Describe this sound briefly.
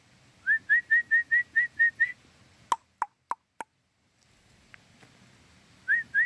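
A person whistling to call a dog back.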